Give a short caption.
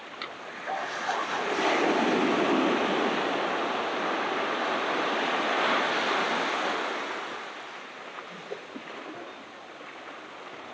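Ocean surf breaking on a beach: two waves wash in.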